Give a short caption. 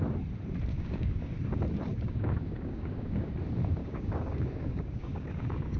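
Wind buffeting a GoPro microphone on a fast mountain-bike descent, over a heavy rumble of knobbly tyres rolling on a dirt trail. The bike clatters and knocks over bumps throughout.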